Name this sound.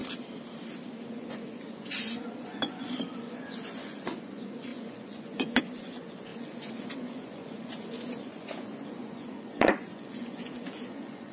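bricks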